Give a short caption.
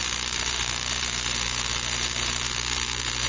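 Steady electrical hum with hiss, with no other sound.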